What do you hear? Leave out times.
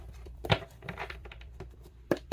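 Tarot cards being shuffled by hand.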